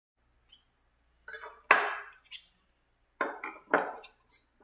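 Chisels and other hand tools being set one after another into a wooden chisel rack: a string of sharp clinks and knocks of steel and wooden handles against wood and each other, starting about half a second in, the loudest about two seconds in.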